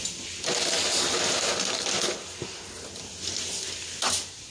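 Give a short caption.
Dry seeraga samba rice being scooped out of a plastic bag with a steel tumbler and poured into a steel plate: a rattling hiss of grains running against steel and plastic, in two main stretches.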